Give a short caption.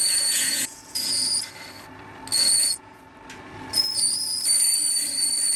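Metal lathe cutting a pulley groove, the tool bit making a high-pitched whistling squeal as it takes the cut. The squeal cuts in and out several times.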